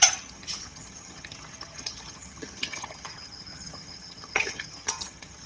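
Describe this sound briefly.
A metal ladle stirring chicken curry in a metal kadai, clinking and scraping against the pan in scattered, uneven knocks.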